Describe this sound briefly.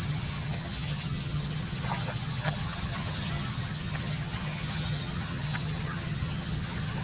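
Steady high-pitched chorus of insects, with a faint even pulsing above it, over a constant low rumble.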